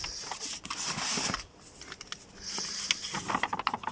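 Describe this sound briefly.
Sheets of drawing paper rustling and sliding against each other as a stack is leafed through by hand, in repeated short bursts.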